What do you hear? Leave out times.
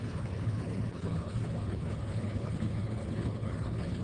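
A steady low mechanical hum runs under stir-frying in a pan, with a few light clicks of a wooden spatula against the pan.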